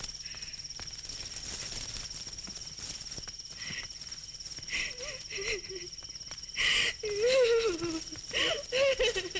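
Crickets chirring steadily. From about five seconds in, a woman starts wailing and sobbing, her voice gliding up and down, louder from about seven seconds.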